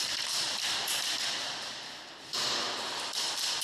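Scattered sharp snaps and taps of airsoft fire, BBs striking the arena's walls, coming thicker from about two and a half seconds in.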